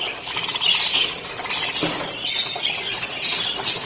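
A cage of budgerigars chattering, with irregular squawks and chirps.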